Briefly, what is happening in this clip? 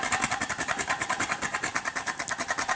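Whole nutmeg grated by hand.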